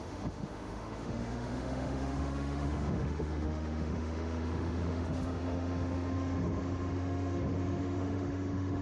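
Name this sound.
motorcycle engine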